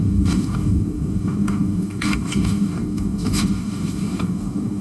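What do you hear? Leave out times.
Small plastic clicks and taps, about half a dozen.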